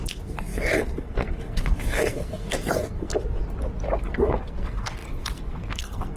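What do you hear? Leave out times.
Close-miked eating sounds: biting into and chewing spicy braised beef rib meat, a dense run of short clicks and smacks from the mouth.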